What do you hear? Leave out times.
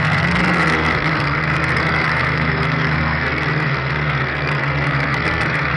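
Dromida Ominus quadcopter's small electric motors and propellers buzzing steadily in flight, heard up close from the craft itself, the pitch wavering slightly as the throttle changes.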